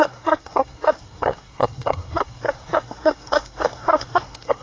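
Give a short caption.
Meerkat calls.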